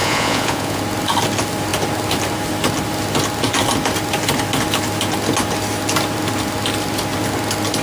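Typing on a computer keyboard: irregular key clicks, a few closely spaced, over a steady low hum.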